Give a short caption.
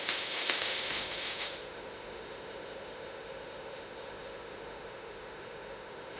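Flux-core wire welder laying a single tack weld on steel flat bar.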